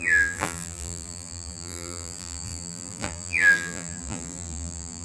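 A bird gives two loud whistles about three seconds apart, each dropping sharply in pitch and then holding briefly. Under them is a steady high drone of insects.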